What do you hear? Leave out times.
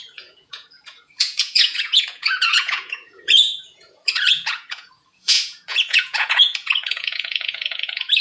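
Budgerigars chattering.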